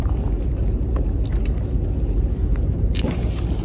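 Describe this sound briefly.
Steady low wind rumble on the microphone, with several sharp clicks and knocks from a landing net and its pole being handled.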